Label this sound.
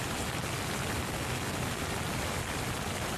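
rain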